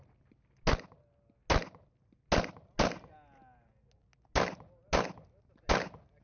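Semi-automatic pistol firing a string of eight shots, mostly about a second apart or less, with a pause of about a second and a half after the fifth shot.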